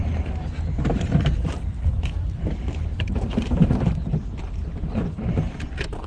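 Plastic game jewel cases being handled and opened, giving scattered light clicks and knocks over a steady low rumble.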